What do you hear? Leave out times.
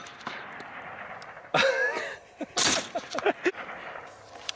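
Semi-automatic rifle fire from two rifles, one of them a suppressed AR-15.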